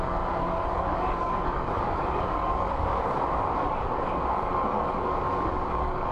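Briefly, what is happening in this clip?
Running sound inside a motor car of a Seibu 101 series resistance-controlled electric train. Traction motor and gear whine rides over the steady rumble of wheels on rail, with a few faint wheel clacks over rail joints.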